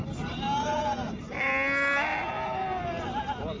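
A single loud bleat from a sheep or goat, about one and a half seconds in and lasting about half a second, amid people's voices.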